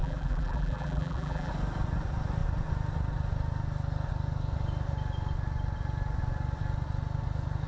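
Motorcycle engine running steadily as the bike rides along, a loud, even low rumble.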